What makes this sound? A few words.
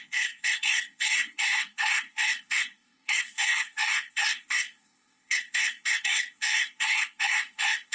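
falcon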